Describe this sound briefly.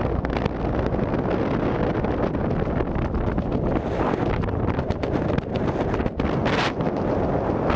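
Wind rushing over the camera's microphone during a tandem parachute descent under an open canopy. It is loud and steady, with a rapid flutter and a few sharper gusts.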